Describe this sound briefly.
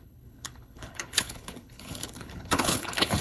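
Hotel room door being unlocked and opened.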